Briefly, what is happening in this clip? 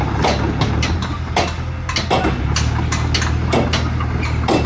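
Diesel engine of a small Komatsu crawler bulldozer running steadily, with a few clanks.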